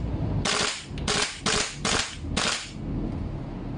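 G&G MGCR 556 gas blowback airsoft rifle, short-stroked, dry-firing on full auto with no BBs: about six short, sharp bursts of the bolt cycling, irregularly spaced, as its gas runs low.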